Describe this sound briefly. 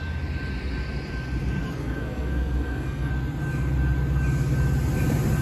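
Metra commuter train approaching behind its diesel locomotive: the engine's steady low drone grows louder.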